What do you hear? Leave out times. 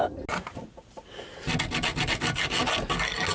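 A short comic voice saying 'uhhh' with a falling pitch opens the clip.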